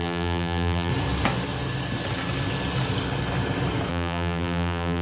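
Water poured from a plastic container into a pan of boiling tomato and okra sauce, a steady splashing hiss that stops about three seconds in. The sauce goes on bubbling at a rolling boil.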